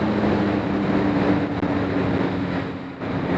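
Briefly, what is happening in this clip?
Snowmobile engine running under way, its pitch rising and falling as the throttle is worked.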